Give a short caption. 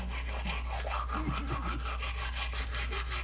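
Manual toothbrush scrubbing teeth in rapid back-and-forth strokes, going on without a break.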